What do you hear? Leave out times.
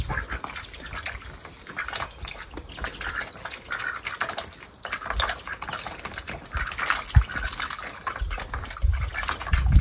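Indian Runner ducks calling and dabbling at a food dish.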